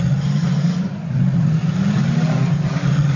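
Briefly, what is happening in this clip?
Demolition derby cars' engines running loud.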